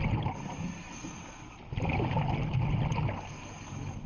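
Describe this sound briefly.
Scuba diver breathing through a regulator underwater.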